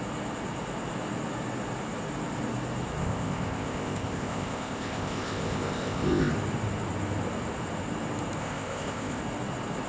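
Steady background hiss and hum of the recording microphone's room noise, with a faint high whine. A low rumble swells and fades about five to seven seconds in.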